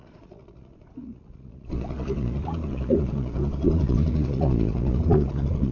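Water sloshing and lapping with small splashes as a man wades chest-deep and reaches into the river to work a bamboo fish trap. It starts suddenly about two seconds in, after a near-quiet opening.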